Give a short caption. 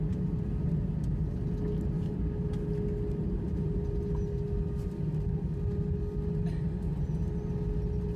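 Cabin noise of an Airbus A320 rolling on the ground after landing: a steady low rumble of engines and wheels with a constant hum above it.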